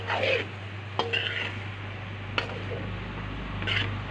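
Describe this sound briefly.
A steady hiss.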